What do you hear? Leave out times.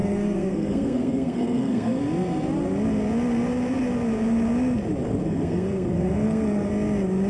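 A midget race car's engine, heard loud from an onboard camera on the car, runs hard lap after lap.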